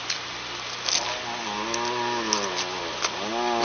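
Closed-mouth humming, a long "mm" held in two stretches from about halfway in, gently rising and falling in pitch, while chewing bread. A few sharp mouth clicks come before it.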